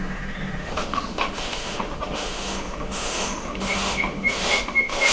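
Hand-pump spray bottle misting water: a run of short hissing squirts, about two a second, starting about a second in.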